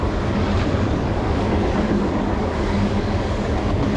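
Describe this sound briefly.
Freight cars of a CSX manifest train, flatcars loaded with open-top waste containers, rolling past: steel wheels running on the rails make a steady, continuous noise.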